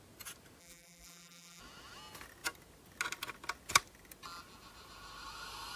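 Conner CP2024 laptop hard drive under power, failing to spin up and giving a few faint clicks, most of them between about two and a half and three and a half seconds in. The clicks are the sign that the heads are stuck to the rubber bumper. A faint high whine comes in near the end.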